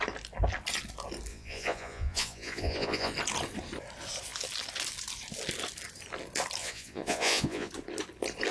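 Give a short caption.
Close-miked chewing of creamy pasta and pizza: wet mouth sounds with crunches of pizza crust and many small sharp clicks, going on throughout without a break.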